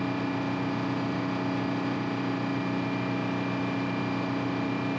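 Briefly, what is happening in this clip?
Sawmill's stationary engine and mill machinery running steadily with a constant hum and whine.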